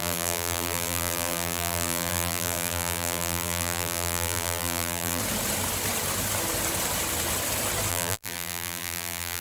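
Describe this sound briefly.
Fountain jets splashing into a pool: a steady rushing, splashing water noise, with a low steady hum beneath it in stretches.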